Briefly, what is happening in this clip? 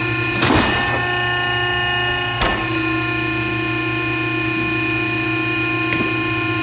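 Landing-gear retraction system of a Cessna O-2A: a steady electric-hydraulic whine and hum during a gear-retraction test.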